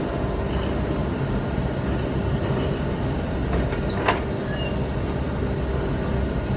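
Approaching express train hauled by a WAP-7 electric locomotive: a steady rumble on the tracks, with one sharp click about four seconds in.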